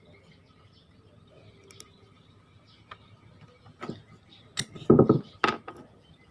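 Small hard parts of a Fugu Tora 4000 spinning reel clicking and knocking as it is handled during reassembly: a few faint clicks, then a quick cluster of louder knocks and clatter about four to six seconds in.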